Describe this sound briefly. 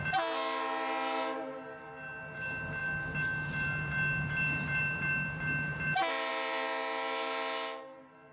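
A grade-crossing bell rings steadily while an approaching diesel locomotive sounds its air horn in four blasts, the usual grade-crossing signal.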